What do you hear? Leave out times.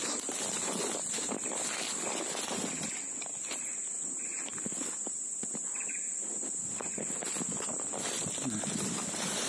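A steady high-pitched insect drone over irregular footsteps crunching and rustling through dry leaf litter and undergrowth.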